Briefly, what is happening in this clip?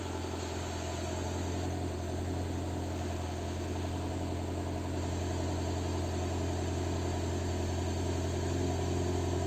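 BMW 116i's N13 1.6-litre turbocharged four-cylinder, with its exhaust resonator deleted, cold-started.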